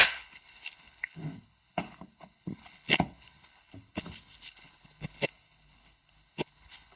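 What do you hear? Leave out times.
A small pick scraping and picking packed gunk out of a slot in a wooden rifle stock beside the sling swivel: scattered light clicks and scratches.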